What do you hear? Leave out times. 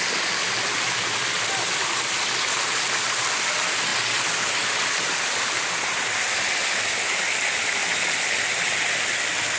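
Steady rushing and splashing of water in a resort lazy river pool, with a small rock waterfall spilling into it.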